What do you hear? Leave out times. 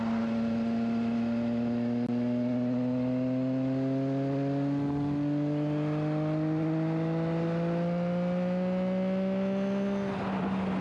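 Triumph Trident 660's three-cylinder engine under way on the road.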